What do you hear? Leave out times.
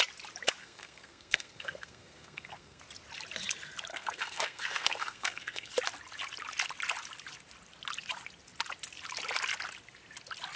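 Shallow stream water splashing and sloshing in irregular bursts as hands work a live eel in it, over a light trickle.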